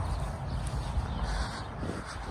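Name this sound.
tractor engine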